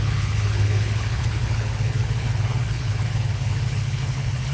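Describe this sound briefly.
MG RV8's 3.9-litre Rover V8 engine idling steadily with a low rumble.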